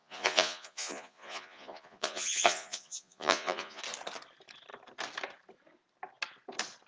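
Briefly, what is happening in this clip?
Tape being peeled and pulled off an action figure's packaging, with the plastic and cardboard crackling and rustling in irregular spells broken by short pauses.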